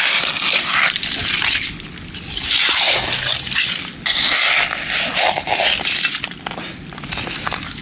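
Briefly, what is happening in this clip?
Metal hand trowel digging for clams in gravelly beach sediment packed with mussel and barnacle shells.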